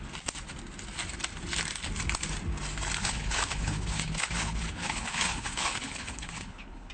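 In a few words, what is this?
paper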